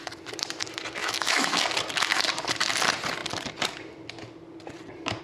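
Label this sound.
card pack wrapper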